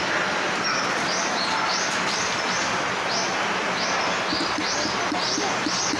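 Eurasian tree sparrows chirping: a run of short, descending chirps, about three a second, starting about a second in. In the last third, a few short low clicks sound under the chirps.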